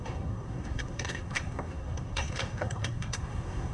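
Scattered sharp metallic clicks and clinks of a hand wrench working a bolt on a motorcycle engine, most of them after the first second, over a steady low hum.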